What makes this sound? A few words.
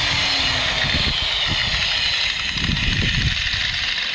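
grinder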